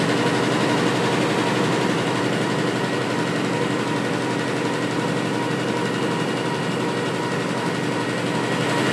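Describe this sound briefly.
Multi-unit offset printing press running.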